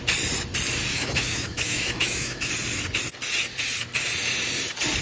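Aerosol can of Rust-Oleum high-heat engine enamel spraying light coats of paint onto a steel oil pan: a hiss broken by many brief gaps.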